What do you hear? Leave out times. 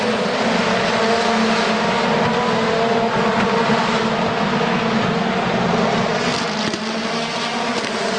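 A pack of British Touring Car Championship cars racing past at speed, their 2.0-litre turbocharged four-cylinder engines at high revs, many engine notes overlapping in a steady, loud blend.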